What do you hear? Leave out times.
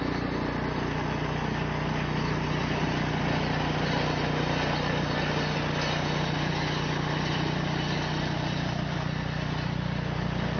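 REDVERG RD-SB60/950BS-E snowblower's Briggs & Stratton engine running steadily as the machine clears snow.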